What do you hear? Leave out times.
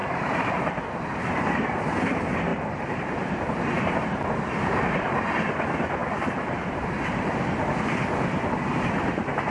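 Passenger express coaches rushing past at speed, with a steady roar of wind and wheels clattering over the rail joints.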